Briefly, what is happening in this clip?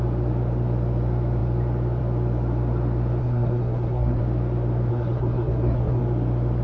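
Aquarium pump humming steadily, with water bubbling from its stream of air bubbles.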